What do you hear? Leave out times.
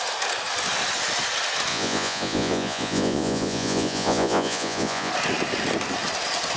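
Bachmann Big Hauler G-scale 4-6-0 model locomotive running on garden-railway track, its wheels and running gear clattering steadily over the rails, heard from a car riding in the train just behind the tender.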